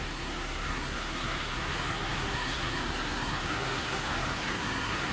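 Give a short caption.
The replacement four-cylinder engine of a 1993 Nissan Altima idling steadily, heard directly from the open engine bay.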